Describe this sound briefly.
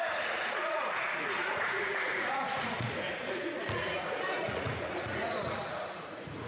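Basketball bouncing on a hardwood gym floor amid players' shouts and chatter echoing around a large gym.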